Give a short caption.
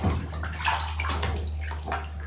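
Bathwater sloshing and splashing softly in small, irregular splashes as a toddler scoops and tips it with a plastic cup in the tub.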